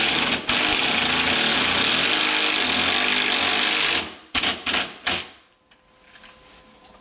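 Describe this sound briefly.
Bosch Impactor cordless impact driver driving a long screw into a wall. Short stop-start bursts come first.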